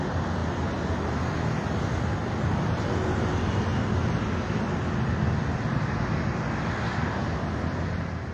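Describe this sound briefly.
Steady traffic on a multi-lane toll road, cars and a bus passing at moderate speed: a continuous tyre and engine rumble, with single vehicles' engine hum rising and fading as they go by.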